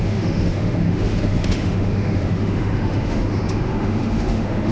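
Motorhome driving at motorway speed, heard from inside the cab: a steady, loud low rumble of engine and road noise.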